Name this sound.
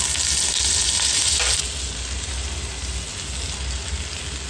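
frying pan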